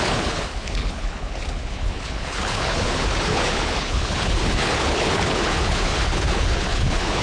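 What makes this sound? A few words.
sea waves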